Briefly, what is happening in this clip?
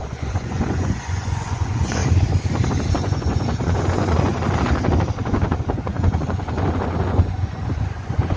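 Motorbike engine running while riding, with wind rushing over the microphone.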